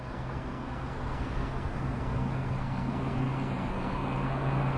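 Car engine running at a steady pitch, a constant low hum over a noisy rumble, swelling in over the first second.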